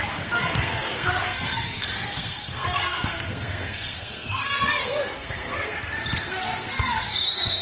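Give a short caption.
Indoor basketball game: a ball bouncing on a hardwood court amid the chatter of players and spectators, echoing in a large hall, with a few short high squeaks.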